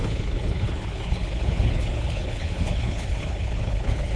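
Steady engine and road rumble of a moving vehicle, heard from inside the cabin while driving.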